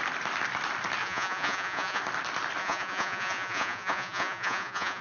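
Audience applauding: dense, sustained clapping that thins out near the end.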